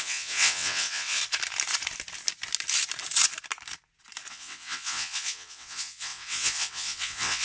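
Paper gift wrap being torn and crumpled by hand as a small package is unwrapped: crackly rustling with a short pause about four seconds in.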